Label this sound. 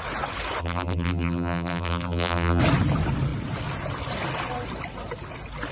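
waves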